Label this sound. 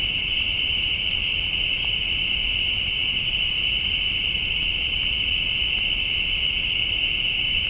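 crickets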